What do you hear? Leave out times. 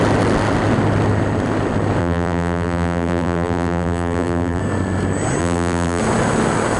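Brushless electric motor and propeller of an E-flite Timber RC plane, heard from on board with wind rush. It runs as a steady hum that shifts in pitch with the throttle.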